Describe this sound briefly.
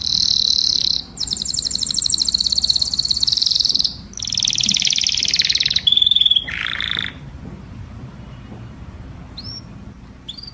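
Domestic canary singing.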